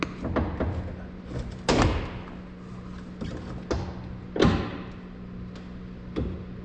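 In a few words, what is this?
headliner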